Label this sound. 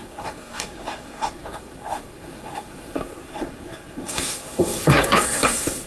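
paintbrush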